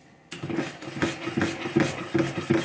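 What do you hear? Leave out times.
A metal spoon stirring and scraping through a foamy strawberry-gelatin and whipped egg-white mixture in a plastic bowl.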